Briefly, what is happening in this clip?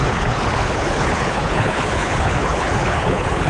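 Bow wave of a moving boat rushing and splashing along the hull in a steady, even wash, with wind buffeting the microphone.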